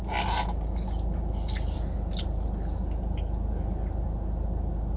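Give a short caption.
Steady low rumble inside a car, with a few small clicks and scrapes as a plastic coffee-cup lid is worked open, and sips of coffee.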